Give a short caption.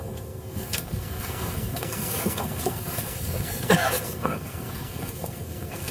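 Steady low rumble aboard a small fishing boat on open water, with a few scattered knocks.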